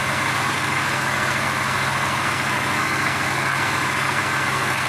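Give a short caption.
Honda Shadow Phantom 750's V-twin engine idling steadily.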